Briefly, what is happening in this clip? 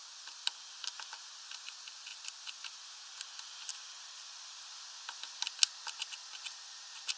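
Irregular sharp taps and clicks, often in quick clusters, of a great tit pecking and hammering at sunflower seeds on a bird-feeder tray, over a faint steady hiss.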